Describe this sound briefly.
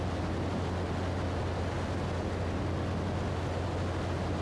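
Gyrocopter in steady cruise: the engine and pusher propeller drone evenly, a low hum under a constant rush of wind, as picked up by a camera mounted on the aircraft.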